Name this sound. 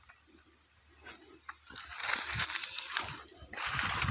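footsteps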